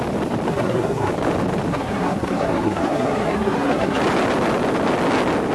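Steady rush of wind buffeting the microphone held out of the window of a Class 37 diesel-hauled passenger train running at speed, over the train's low running noise.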